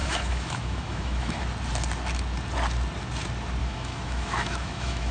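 A damaged cardboard box being pulled out of a wire cart and lifted: scattered rustles and scrapes of cardboard and packaging over a steady low rumble.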